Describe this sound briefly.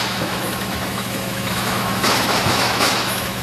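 Automatic bottle-labeling line running: a steady low machine hum under a constant mechanical whir.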